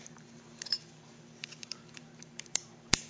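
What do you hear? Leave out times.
Sharp metallic clicks and clinks of a socket wrench working the brass main jet of a tractor carburetor and of tools touching the steel workbench.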